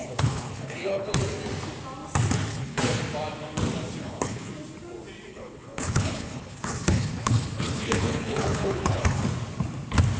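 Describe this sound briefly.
Basketballs bouncing on a hardwood gym floor: an irregular run of sharp bounces from dribbling and shots, with people talking in the background.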